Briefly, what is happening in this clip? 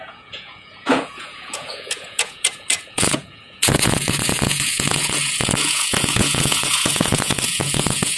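Stick (shielded metal arc) welding on a steel shaft: a run of short sharp ticks as the electrode is struck.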